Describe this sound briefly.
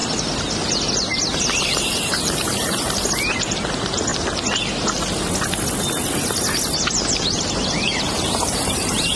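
Outdoor wildlife ambience: many short, high chirps and squeaks scattered throughout over a steady background hiss. A higher hiss or buzz switches on and off several times.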